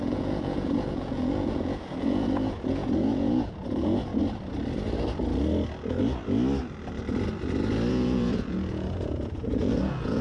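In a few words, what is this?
motorcycle engine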